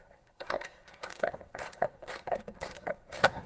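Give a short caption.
Scattered light clicks, taps and rattles of hands working plastic parts as a taillight housing is pressed into place on a Toyota 4Runner and the trim around it is handled.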